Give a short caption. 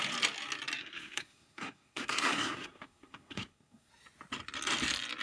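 Metal marbles rattling and clattering down the tracks of a 3D-printed PLA marble machine while its screw lift is turned by hand at the cap. The rattle is continuous.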